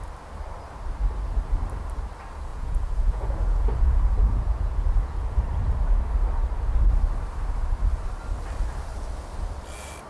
Monarch's Way, Winterbourne, UK - 059 Too much wind, birds, creaking tree, distant construction
Salisbury, UK, 28 February 2017